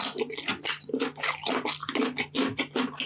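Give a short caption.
Close-miked mouth sounds of a person eating Bicol Express, pork in coconut milk, with rice: a dense, irregular run of chewing and lip-smacking.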